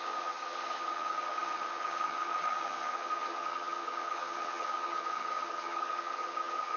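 Drill press running with a Forstner bit boring into stacked wooden blanks: a constant motor whine over the steady cutting noise. It stops suddenly near the end.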